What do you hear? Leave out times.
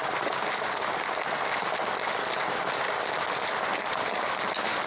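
Exothermic heating agent in a self-heating pouch fizzing as it reacts with water.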